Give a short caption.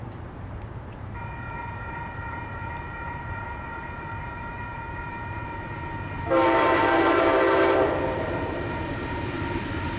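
Train horn sounding several tones at once in long held blasts, with a low rumble under the first part.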